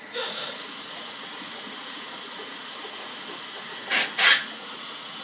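Steady hiss of a running tap. About four seconds in, a Gillette ProGlide Styler razor cartridge makes two quick scrapes across wet neck stubble.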